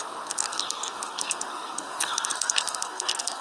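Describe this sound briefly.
A hawfinch pecking and cracking seeds at a feeder: irregular sharp clicks and taps, bunched in spells.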